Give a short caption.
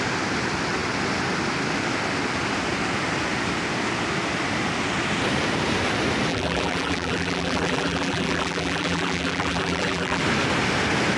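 River water rushing and splashing over boulders in small cascades: a steady, loud rush of white water.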